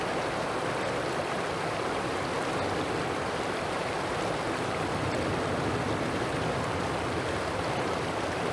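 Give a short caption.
Shallow river water rushing and splashing over rocks and around stone stepping stones: a steady, even rush with no break or change.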